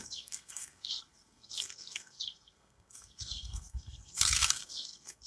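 Small garden birds chirping in short, repeated high calls, over bursts of rustling noise, the loudest about four and a half seconds in.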